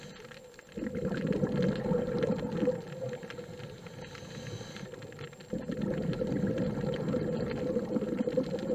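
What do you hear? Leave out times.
Scuba diver's regulator breathing heard underwater through a camera housing.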